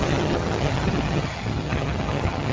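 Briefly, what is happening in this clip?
Small Caribbean waves breaking and washing up a sandy shore.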